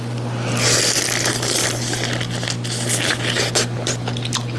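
Close-miked eating of blue crab stew: a rush of slurping noise about a second in, then a string of small sharp cracks and crackles as crab shell is bitten and chewed.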